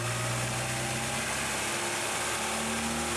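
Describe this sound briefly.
Chevrolet Cruze 1.6-litre F16D3 (E-TEC II 16V) four-cylinder petrol engine running at raised revs, its pitch dropping and climbing back several times as the throttle is eased and reopened.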